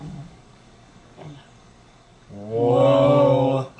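A low male voice holding one loud, steady vocal 'aah' for about a second and a half, starting about two and a half seconds in, after a faint murmur near the start.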